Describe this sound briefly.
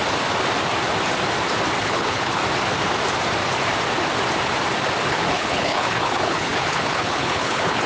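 Steady rain falling, an even unbroken hiss with no letup.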